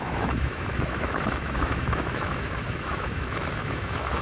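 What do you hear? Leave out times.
Riding a motor scooter on a rain-wet road: a steady rush of wind and tyre hiss, with scattered sharp ticks.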